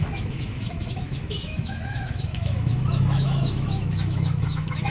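Birds chirping: a quick, even run of short, falling high chirps, about three a second, over a low steady rumble.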